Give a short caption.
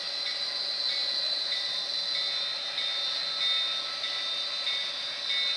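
HO-scale model freight train rolling past with a steady whir from the cars' wheels on the track, mixed with the diesel sound of a Tsunami sound decoder playing through the locomotive's small speaker.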